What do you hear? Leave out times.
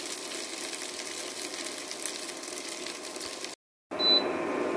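Chopped onion, carrot, celery, parsnip and garlic sizzling in oil in a frying pan, stirred with a wooden spoon that knocks against the pan now and then.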